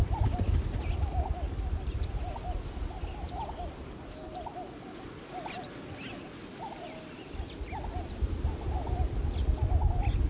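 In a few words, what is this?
bird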